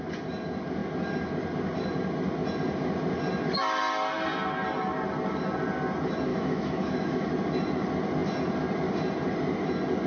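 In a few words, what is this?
diesel locomotive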